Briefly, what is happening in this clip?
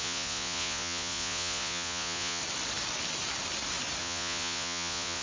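Steady heavy rain, with rainwater splashing as it pours off a roof edge.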